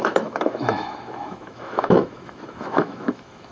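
Sharp plastic clicks and knocks as a hard-shell plastic tool case is unlatched and opened and the cordless hammer drill is lifted out. The loudest knock comes about two seconds in.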